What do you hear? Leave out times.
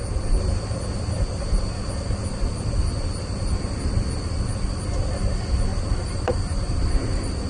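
Insects in the grass trilling steadily on one high, unbroken tone, over a low rumble, with two faint clicks.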